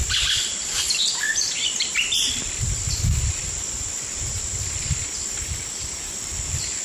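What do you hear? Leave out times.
Jungle ambience: a steady high-pitched insect drone.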